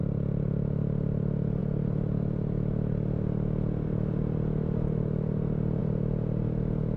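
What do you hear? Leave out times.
2020 Honda Grom's 125 cc single-cylinder engine running under way at a steady pitch.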